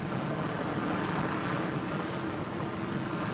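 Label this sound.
jet engine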